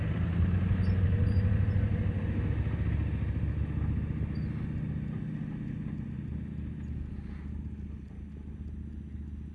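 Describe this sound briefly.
A 1994 Chevy 3500's 6.5-litre turbo-diesel V8 pulling a trailer loaded with about 18,500 lb of round hay bales, its low rumble fading steadily as the rig moves away.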